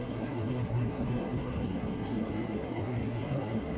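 Aircraft cabin noise in flight: a steady low rumble of engines and airflow, with a faint steady high tone above it.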